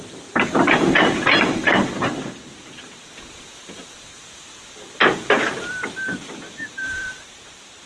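Loose-coupled goods wagons clanking as they are shunted: a quick run of metallic clanks from the buffers and coupling chains, then about five seconds in a single loud bang followed by a few more clanks and a brief high squeal.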